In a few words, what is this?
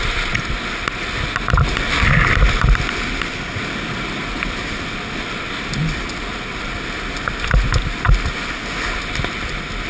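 rapids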